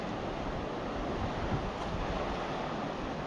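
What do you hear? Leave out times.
Fast mountain river rushing over rapids: a steady, even sound of running whitewater.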